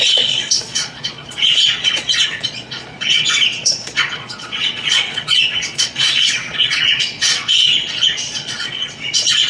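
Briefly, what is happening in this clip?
Pet budgerigars chattering: a continuous stream of short, high chirps and calls.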